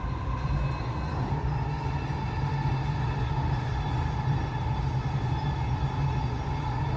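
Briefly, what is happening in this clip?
Dubai Metro train running, heard from inside the car.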